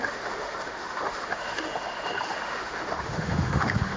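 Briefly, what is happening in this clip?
Shallow water lapping and trickling softly around a dock and a moored inflatable dinghy.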